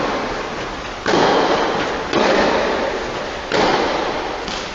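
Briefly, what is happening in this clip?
Tennis rally on a clay court.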